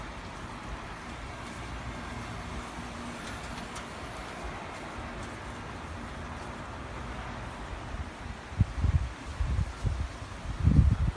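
Steady faint outdoor hiss, then from about two-thirds in a run of low rumbling bumps buffeting the phone's microphone, growing dense and loud near the end.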